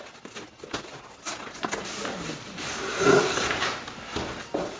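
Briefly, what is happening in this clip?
Cardboard shipping carton being opened and handled: flaps folded back, cardboard rustling and scraping.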